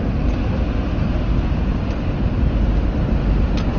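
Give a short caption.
Steady low outdoor rumble of city background noise, with a few faint clicks.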